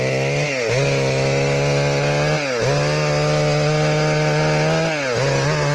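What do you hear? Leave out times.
STIHL two-stroke chainsaw at full throttle ripping lengthwise along a log.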